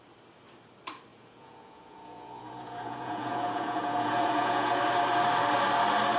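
A click, then the Precision 2000 band saw's motor starting up and growing louder as its rheostat speed control is turned up from slow toward fast, settling into a steady hum.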